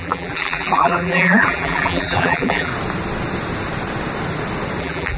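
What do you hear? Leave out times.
A milk chocolate bar with hazelnuts being snapped apart by hand.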